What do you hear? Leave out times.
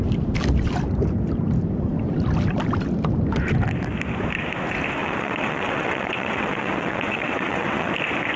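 Wind and water noise on the microphone of a camera mounted on a fishing kayak at sea, with scattered light clicks.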